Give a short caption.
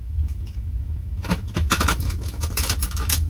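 A deck of tarot cards being shuffled by hand.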